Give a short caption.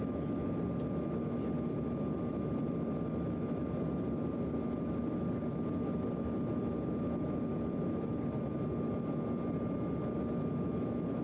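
Cabin noise inside a Bombardier CRJ-900 airliner in descent: the steady drone of its rear-mounted GE CF34 turbofan engines and rushing airflow, with a constant low hum and a thin high whine over it.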